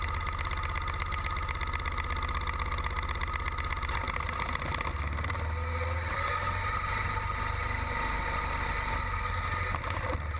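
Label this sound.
tractor engine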